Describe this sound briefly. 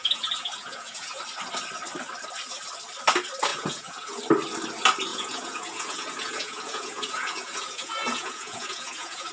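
Aviary ambience.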